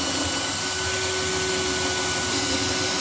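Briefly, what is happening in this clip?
Cordless drill running steadily at one constant speed, boring a pilot hole into a softwood batten so the wood won't split when it is screwed together.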